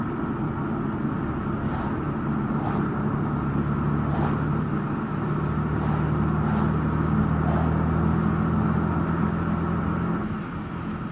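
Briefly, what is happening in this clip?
Car engine and road noise while driving: a steady engine hum over tyre rumble.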